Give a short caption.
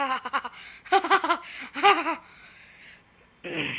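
A person giggling and laughing in several short bursts, the pitch pulsing in quick repeated beats.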